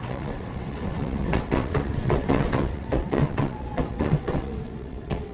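Hiroden 3800-series articulated tram pulling into the stop: its wheels clack over rail joints in a quick run of knocks, and a falling whine comes in near the end as it slows to a stop.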